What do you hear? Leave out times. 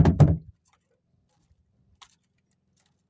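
Scattered light clicks and knocks.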